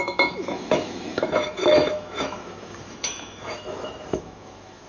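Steel motorcycle rear brake disc being slid by hand onto the rear axle at the hub: a string of light metallic clinks and taps, the loudest about two seconds in, with a short metallic ring a little after three seconds.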